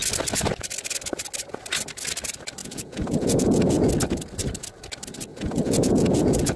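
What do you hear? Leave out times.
A Krylon aerosol spray-paint can being shaken.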